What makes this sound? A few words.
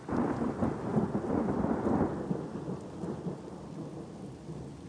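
thunder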